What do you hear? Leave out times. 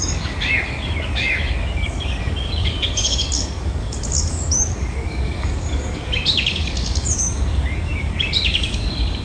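Small songbirds chirping and singing, many short high calls and trills overlapping at an irregular pace, over a faint low background rumble.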